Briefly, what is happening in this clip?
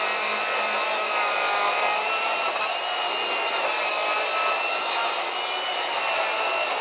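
Cordless circular saw with a carbide-tipped blade running and cutting along the ends of weathered pallet boards, a steady whining buzz that wavers slightly as the blade loads in the wood.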